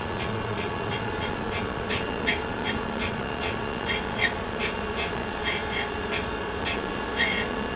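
Surface grinder running with a steady hum, its abrasive wheel grinding slots into hardened steel pins in short rasping bursts, about two or three a second.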